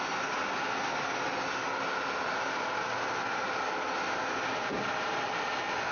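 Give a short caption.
Mori-Seiki MV-65B/50 vertical CNC machining center running, a steady whirring hiss with a high steady tone through it.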